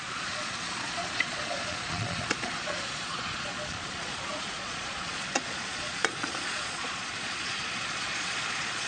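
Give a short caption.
Sea snails and vegetables sizzling in hot oil in a frying pan, stirred with a wooden spatula that knocks against the pan now and then.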